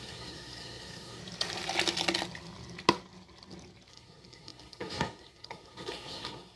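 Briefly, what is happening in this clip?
Tomato-and-onion paste being spooned into a kadhai of chicken frying in oil: hot oil sizzling steadily, with metal clinks and scrapes of a spoon against the bowl and pan.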